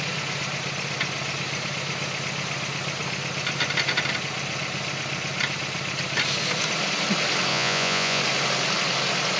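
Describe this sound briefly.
Lifted Toyota pickup's engine running at low revs as it crawls over logs and roots, slowly getting louder as it comes closer. A few sharp knocks stand out above the engine.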